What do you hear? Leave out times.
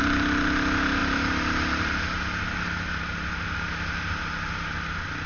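Kawasaki KLX300 single-cylinder four-stroke dirt bike engine running under way.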